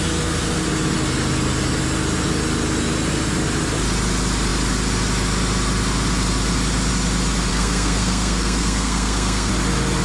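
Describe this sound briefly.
Wood-Mizer LT15 Wide bandsaw mill running under load, its engine and band blade sawing lengthwise through an ash log.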